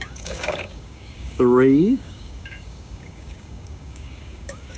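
Tequila being poured from a bottle and jigger into a cocktail shaker: a short splash of liquid about half a second in.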